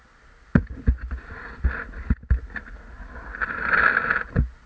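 A person moving through water in a low cave passage: a run of sharp thumps and splashes starting about a second in, building to a louder sloshing rush near the end that stops abruptly.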